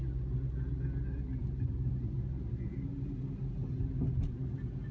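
Steady low rumble of a car's engine and tyres on a wet road, heard from inside the cabin, with one short click about four seconds in.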